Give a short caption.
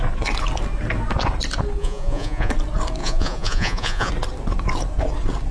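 A person biting and chewing sesame-crusted pastry close to a clip-on microphone: a continuous, irregular run of sharp crunching clicks with wet chewing between them.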